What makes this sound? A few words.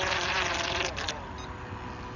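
RC boat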